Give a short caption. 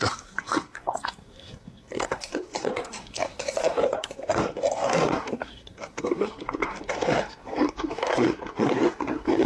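Frozen ice being bitten and chewed.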